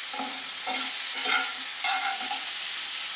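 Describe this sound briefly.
Sliced onions, garlic and carrots sizzling in oil in a cast-iron skillet on high heat, stirred with a flat spatula. A steady hiss runs throughout.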